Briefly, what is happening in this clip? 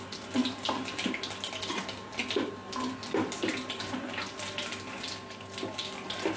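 Whole spices sizzling in hot mustard oil in a kadai, with a spatula knocking and scraping against the pan.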